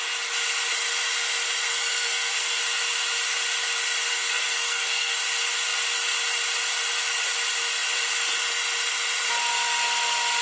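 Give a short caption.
Steady air hiss from a gravity-feed spray gun spraying lacquer clear coat, over a constant hum.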